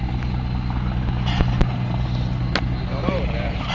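Distant helicopter approaching, a steady low rotor and engine drone, with a few sharp clicks near the middle.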